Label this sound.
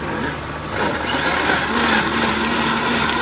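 blender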